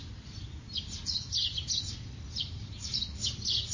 A small village on the morning. Scoundrels sparrows singing and quietly, people waking up in the neighborhood.